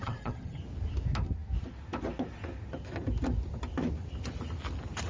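Irregular clicks, knocks and scrapes of a screwdriver working the plastic screws and clips of a 1999 Honda CR-V's front grille loose.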